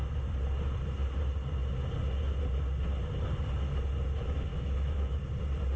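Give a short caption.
Yamaha YZF-R3's 321 cc parallel-twin engine running at a steady cruise, mixed with heavy wind rumble on the microphone. The sound holds even throughout, with no gear changes or revving.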